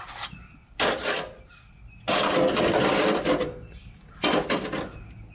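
Rusty cut-off exhaust pipe pieces being handled and set down on a rotted-out muffler: four rattling clanks and scrapes of corroded sheet metal, the third the longest and loudest.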